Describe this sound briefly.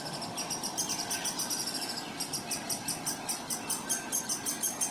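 Downy woodpecker chick begging for food from its nest hole, a rapid run of high, thin peeps kept up incessantly.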